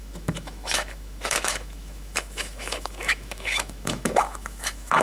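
Hollow plastic surprise egg handled and twisted, its two halves scraping and clicking, with the loudest snap near the end as the capsule pops apart.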